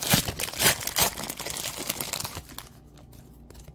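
A baseball card pack's plastic wrapper being torn open and crinkled by hand, a dense run of crackles that stops about three seconds in, leaving a few faint clicks.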